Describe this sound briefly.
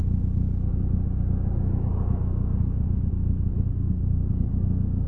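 2012 Mazdaspeed 3's turbocharged 2.3-litre four-cylinder running through a single-exit axle-back exhaust.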